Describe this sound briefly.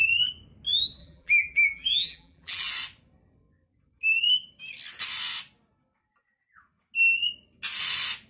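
A juvenile Oriental magpie-robin calling over and over, calling for companions: runs of short, rising whistled notes broken by several longer harsh rasping calls.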